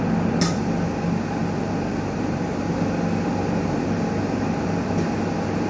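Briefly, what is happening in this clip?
Newmed Kronos S benchtop steam autoclave running mid-cycle with a steady hum.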